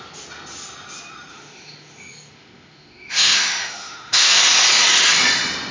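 Former Hankyu 3100-series electric train standing just after stopping, its pneumatic system venting compressed air: a short hiss about two and a half seconds in, then a loud, long hiss that fades near the end.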